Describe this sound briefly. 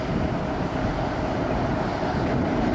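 Class 60 diesel locomotive with its eight-cylinder Mirrlees engine, moving slowly past with a steady drone. A few short high squeals from the wheels come through.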